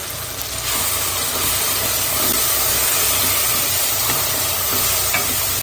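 Onion-tomato masala with freshly added ground spices sizzling in oil in a non-stick kadai, stirred with a wooden spatula that scrapes across the pan. The frying gets louder about half a second in and eases off near the end.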